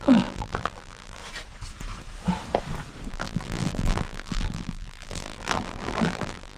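A caver grunting and breathing hard with effort while wriggling through a tight cave squeeze, several short falling grunts. Under them, the rustle and scrape of the coverall and boots dragging over rock and gravel.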